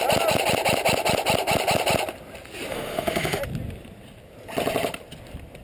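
Airsoft electric rifle firing on full auto: a long rapid burst of about two seconds with the motor and gearbox whine under the shots, then two shorter bursts.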